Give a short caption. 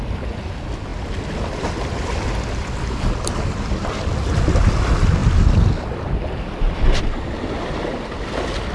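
Wind buffeting the microphone over small sea waves washing against shoreline rocks.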